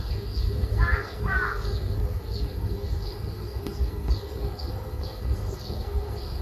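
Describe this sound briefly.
Small birds chirping continuously in short high notes.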